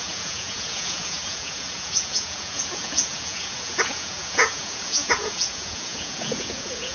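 Outdoor ambience: a steady hiss with a run of short, high bird chirps and a few sharp clicks in the middle.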